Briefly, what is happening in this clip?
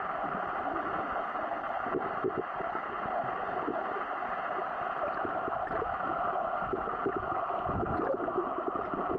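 Underwater water noise picked up by a camera in a waterproof housing: a steady rushing sound with irregular gurgling and sloshing of water.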